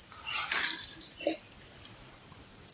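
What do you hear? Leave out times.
Insects chirping in a steady high-pitched trill with pulsing chirps, fairly faint.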